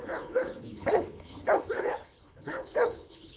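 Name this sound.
dog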